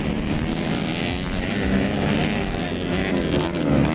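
Several modified underbone racing motorcycles running on a dirt grasstrack, their small engines revving and overlapping as they race through a corner. Near the end one engine's pitch dips and then climbs again.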